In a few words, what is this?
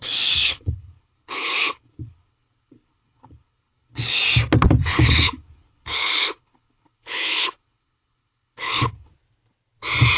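barn owlet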